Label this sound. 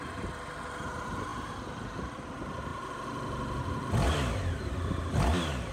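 motorcycle engine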